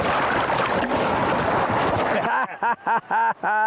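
Steady rushing wind-and-water noise on an open boat, which cuts off abruptly about two and a half seconds in. A man then laughs in four short, even bursts.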